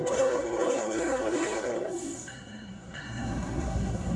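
CN freight diesel locomotive's air horn sounding one long blast, several tones at once, that stops about two seconds in. Then the locomotive's engine and wheels grow louder as it passes close by.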